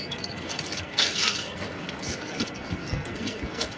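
Scattered light clicks and small knocks around a wood cooking fire, from firewood sticks being handled and the fire itself, over a low steady background.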